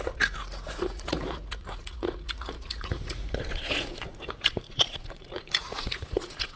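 A person eating beef bone marrow close to the microphone: chewing and biting, heard as many short, irregular clicks.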